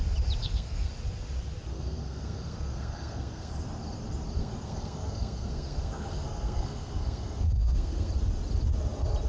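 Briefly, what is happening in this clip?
Insects chirping in a steady, evenly spaced pulse over a grassy field.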